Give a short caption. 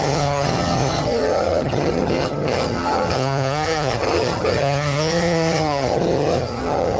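125 cc two-stroke trail motorcycle engine revving up and down again and again as the throttle is worked over a slippery muddy trail.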